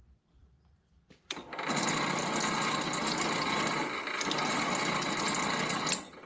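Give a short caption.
A few light clicks and knocks of metal parts being handled.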